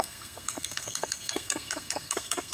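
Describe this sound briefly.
Wire whisk clinking against a stainless steel mixing bowl while stirring thick bread dough.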